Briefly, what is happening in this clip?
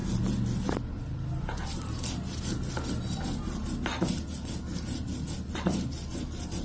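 Stone muller being rolled and knocked over a flat stone slab (shil-pata), grinding red chillies into a wet paste: rough scraping strokes with clicks and knocks.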